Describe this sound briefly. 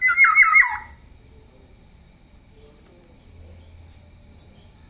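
Black-naped oriole singing.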